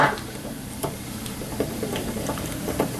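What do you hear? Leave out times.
Small handling noises of tools on a tabletop.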